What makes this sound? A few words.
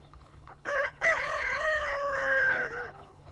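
rooster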